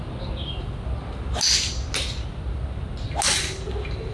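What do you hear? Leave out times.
Golf clubs striking balls on a driving range.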